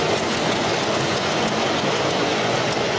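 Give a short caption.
Vintage tinplate electric toy train running past on tinplate track: the wheels and coaches make a loud, steady rolling rattle.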